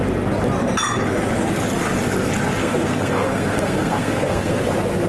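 Steady drone of a commercial kitchen's extraction hood, with one metal clink of a spatula against the frying pan about half a second in.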